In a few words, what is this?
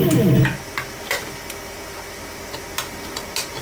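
stepper motor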